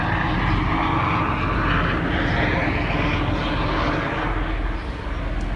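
Helicopter flying overhead: a steady engine and rotor drone that swells, then eases off in the last second or so.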